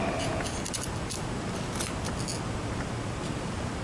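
Small sharp metallic clicks of steel tweezers picking pins and springs out of a brass lock cylinder, several quick ticks in the first two and a half seconds, then quiet handling.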